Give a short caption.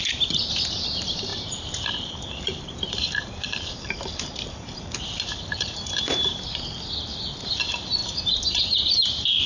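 Hands squeezing and kneading raw ground beef with spices in a bowl.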